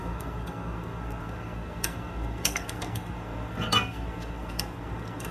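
A few light clinks and knocks of a nonstick frying pan and kitchen utensils being handled on a glass cooktop, the loudest about three and a half seconds in, over a steady low hum.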